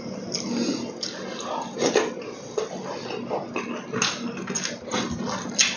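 Close-miked eating of soft braised pork trotters (balbacua) by hand: wet chewing and mouth smacks with scattered light clicks of food and fingers on plates.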